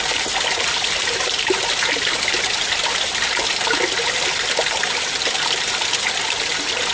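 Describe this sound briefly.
Small creek trickling over a little cascade: a steady, even water sound that never lets up.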